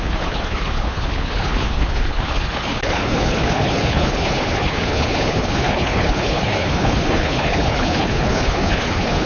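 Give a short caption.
Water rushing through the Portage Diversion spillway, a loud, steady noise with wind rumbling on the microphone. It starts mostly as low rumble.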